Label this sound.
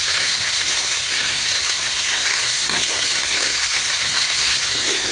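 frying food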